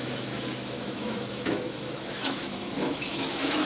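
Water running from a tap into a plastic gallon jug at a sink, with a few light knocks from the jug.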